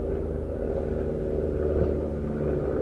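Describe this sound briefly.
Steady low motor hum.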